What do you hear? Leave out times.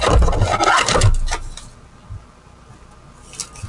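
A trading card rubbing and sliding against a clear plastic holder as it is handled.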